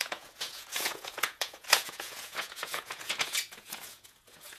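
Paper and cardboard packaging rustling and crinkling in the hands: a quick run of short, scratchy sounds as a small mailer holding a screen protector is opened, easing off briefly near the end.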